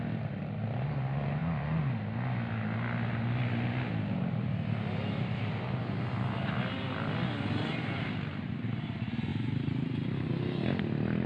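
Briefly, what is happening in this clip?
Dirt-bike engines racing past on a dirt track, revving up and down in pitch as the riders work the throttle.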